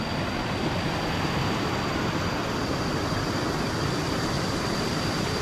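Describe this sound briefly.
Steady rush of falling water from a waterfall, an even wash of noise with a thin, steady high tone above it.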